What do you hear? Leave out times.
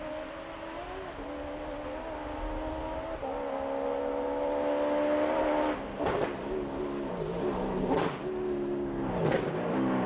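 Ford Ranger rally-raid race truck's engine revving hard and shifting up through the gears as it speeds past on a dirt track, several passes cut one after another.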